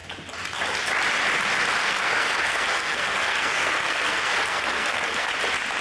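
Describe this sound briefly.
Audience applauding.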